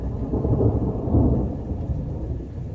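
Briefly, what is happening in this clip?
Thunder rolling after a nearby lightning flash.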